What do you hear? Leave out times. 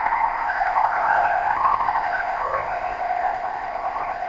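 A large flock of sandhill cranes calling together, many overlapping calls merging into a dense, unbroken chorus.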